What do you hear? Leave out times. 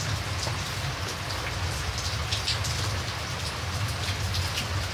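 Steady heavy rain with scattered sharp drop ticks.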